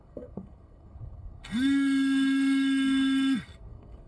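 A loud buzzing tone, one held note for about two seconds, starting about one and a half seconds in; its pitch slides up as it starts and drops as it stops.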